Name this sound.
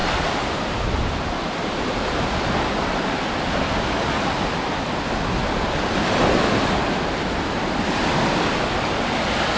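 sea waves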